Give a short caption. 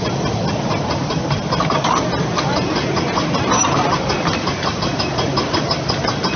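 Light railway train running along the track, heard from on board.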